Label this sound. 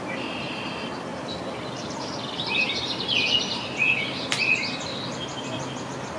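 bird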